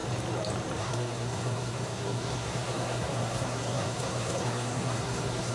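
Chicken drumsticks deep-frying in hot oil in a cast iron skillet: a steady sizzle with scattered small pops.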